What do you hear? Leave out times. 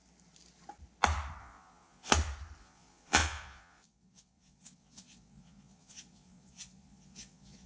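Wood struck with heavy blows.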